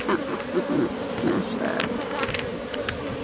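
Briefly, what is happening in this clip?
Honey bees buzzing around an open hive, a steady hum with single bees passing close now and then. Light knocks and clicks come from the wooden frames being handled.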